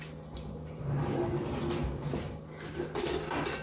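Wooden spatula stirring a thin flour roux and broth in a stainless steel Instant Pot inner pot: faint scraping and sloshing of liquid, with a few light knocks a little after three seconds in.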